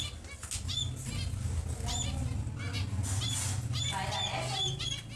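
Diamond dove flapping its wings as it flies about the cage, among repeated short high chirps from cage birds, over a steady low hum.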